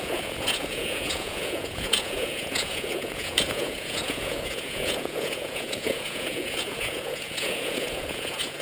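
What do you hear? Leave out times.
Cross-country skis sliding and scraping along a groomed snow track.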